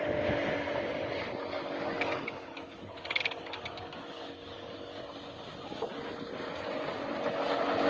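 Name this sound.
motorboat engine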